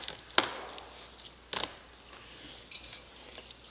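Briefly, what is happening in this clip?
Metal binder clips snapping onto the rim of a thin plastic tray over a mesh screen, with scattered clicks and light plastic rattling as the tray is handled.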